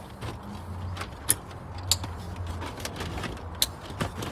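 Plastic centre dash trim bezel of a 2003 Toyota 4Runner being handled and pressed into place around the head unit: a scattering of sharp plastic clicks and knocks, about five of them, as it is pushed and snapped home.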